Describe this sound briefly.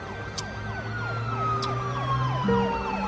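A wailing siren rising and falling slowly in long sweeps.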